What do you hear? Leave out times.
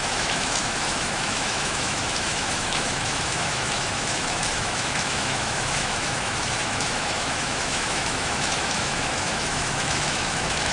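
Steady rain falling on an iron roof and wet paving, with many single drops hitting close by.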